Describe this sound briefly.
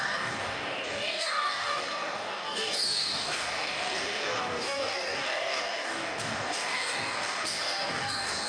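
Live sound of a women's basketball game in a gym: a ball bouncing on the hardwood floor, shoes squeaking, and players and spectators calling out, all echoing in the hall.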